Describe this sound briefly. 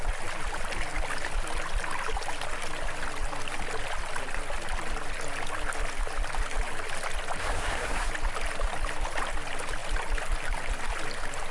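Steady rushing, stream-like water noise over a low hum that pulses rapidly and evenly.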